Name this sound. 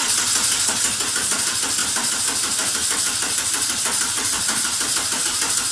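diesel engine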